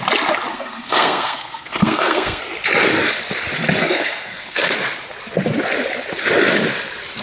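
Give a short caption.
Muddy pond water being bailed out with a rope-swung bucket.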